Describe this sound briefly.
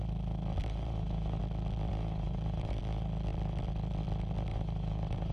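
Motorized outrigger boat's engine running steadily at cruising speed, with the hiss of spray off the hull.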